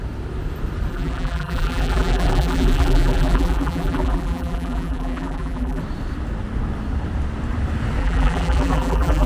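Street traffic: two vehicles swell past, one a couple of seconds in and one near the end, over a steady low rumble.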